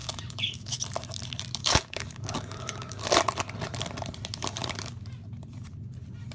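Foil wrapper of a Pokémon trading card booster pack being torn open and crinkled, a dense crackling with sharp tearing loudest about one and a half and three seconds in. The crinkling dies down about two-thirds of the way through.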